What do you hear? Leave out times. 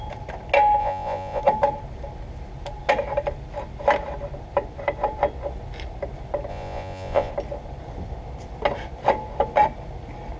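Irregular metallic clinks and taps of a hand tool working the bolts of a South Bend clutch pressure plate on the flywheel, some strokes leaving a short metallic ring. They come in clusters, the loudest run a few strokes in quick succession early on.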